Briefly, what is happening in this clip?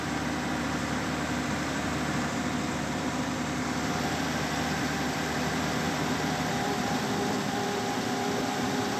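Massey Ferguson 399 tractor's six-cylinder diesel engine running steadily as the tractor drives along.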